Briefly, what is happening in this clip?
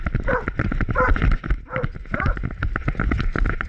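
Dense, irregular knocking and rattling of a GoPro camera strapped to a dog's back by a body harness, jolted by the dog's steps as it moves about.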